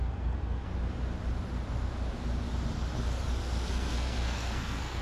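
Street traffic on a rain-wet road: passing vehicles and the hiss of tyres on wet pavement over a steady low rumble. The hiss swells about three to four seconds in as a vehicle goes by.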